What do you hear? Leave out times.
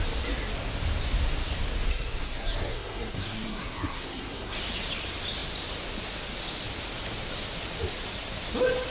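Outdoor ambience of faint murmuring voices and birds chirping.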